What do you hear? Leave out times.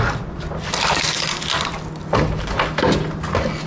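2x6 framing lumber being handled.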